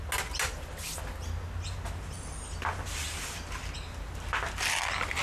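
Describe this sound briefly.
Hands handling a metal hard-drive caddy and its screws: scattered clicks, taps and rattles.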